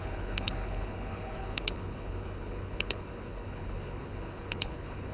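Computer mouse clicking four times, a second or more apart, each click a quick pair of sharp ticks, over a faint low steady hum.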